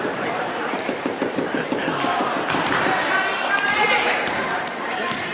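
Basketballs bouncing on a hardwood gym floor, many short bounces one after another, with the voices of people in the gym behind them.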